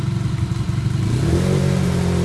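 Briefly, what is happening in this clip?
Honda VFR1200's V4 engine idling through a Delkevic carbon slip-on exhaust, blipped on the throttle several times so the revs rise and fall.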